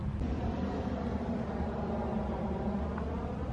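A steady low rumble with a hum, like a motor vehicle's engine running, continuing unchanged throughout.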